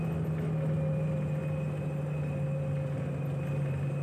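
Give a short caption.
Bus engine heard from inside the passenger cabin while under way.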